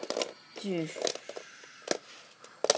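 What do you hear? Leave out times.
Plastic Lego bricks clicking and knocking as they are handled, a handful of sharp separate clicks.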